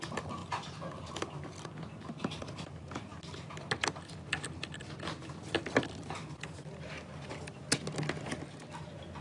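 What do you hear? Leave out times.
Small scattered clicks, taps and scrapes of hands and a small tool handling the internal parts of an opened MacBook: the wireless card, antenna cable and other components.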